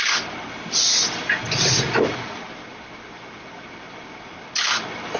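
Canon EOS 6D Mark II DSLR shutter firing twice at 1/30 s, once about a quarter second in and again near the end. A few softer noises fall between the two releases.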